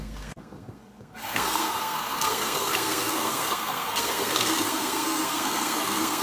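Water running from a bathroom tap into the sink while someone washes her face with her hands. It starts about a second in and then runs steadily.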